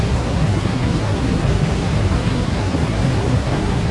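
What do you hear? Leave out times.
Steady, unbroken rush of a large waterfall's white water at spring flood, a deep rumble under a full hiss, with no change throughout.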